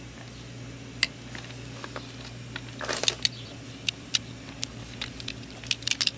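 Torque wrench and socket clicking on hub bolts, a few sharp clicks at a time with pauses between, as each bolt is brought to its first-stage torque of 30. A steady low hum runs underneath.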